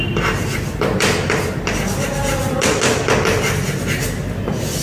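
Chalk writing on a chalkboard: faint scratching strokes with sharp taps as the chalk strikes the board, in two clusters about a second and a half and three seconds in.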